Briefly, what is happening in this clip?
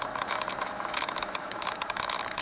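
Motor vehicle driving along a road: steady engine and road noise.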